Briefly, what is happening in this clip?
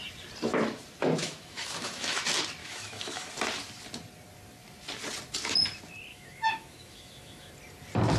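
Kitchen things being handled at a counter and table.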